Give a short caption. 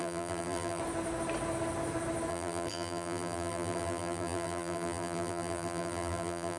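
1981 LeBlond 26-inch hollow-spindle engine lathe running at a steady spindle speed, its headstock gearing giving a steady whine that holds one pitch throughout.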